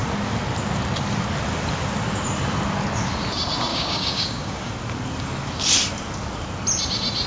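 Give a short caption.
Small shallow stream flowing steadily over leaves and stones.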